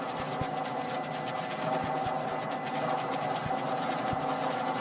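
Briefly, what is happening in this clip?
Steady layered drone of several sustained tones over a low hum, with scattered soft low thuds.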